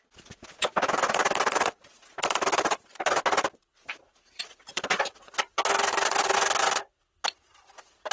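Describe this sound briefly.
Angle grinder grinding the rusted steel of a 1948 GMC pickup tailgate, in a series of short bursts that stop abruptly.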